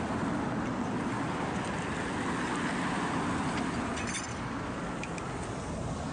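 Steady street traffic noise, with a car driving close past about two and a half seconds in. A few short clicks near the middle.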